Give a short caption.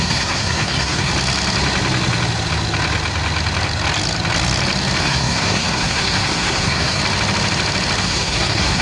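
Diesel engines of a Fiat 640 tractor and a Belarus tractor running hard under heavy load as they try to pull a badly stuck, heavily loaded trolley.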